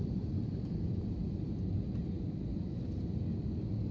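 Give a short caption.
Steady jet engine and airflow rumble heard inside the cabin of an Airbus A320-family airliner descending on approach, with a faint steady high-pitched whine on top.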